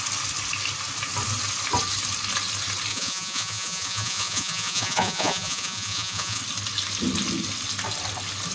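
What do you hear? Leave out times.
Chicken pieces sizzling in hot oil with garlic in a stainless steel pan, lightly browning, a steady frying hiss.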